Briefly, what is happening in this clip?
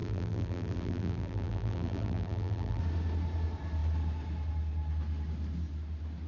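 Tail end of a CN freight train passing close by. Loaded covered hopper cars roll past with wheel clatter on the rails.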